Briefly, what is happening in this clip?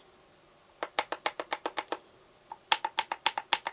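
Typing on a SKYLOONG GK104 Pro mechanical keyboard with KTT Rose Silver linear switches and Twilight keycaps: runs of rapid keystrokes broken by short pauses. The switches give a nice clunky sound, not too loud, with a little dampening.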